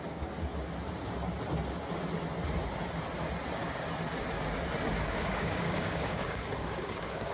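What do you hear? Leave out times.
O scale three-rail model trains running on tubular steel track: a steady whir of the locomotive motors and rumble of wheels on the rails.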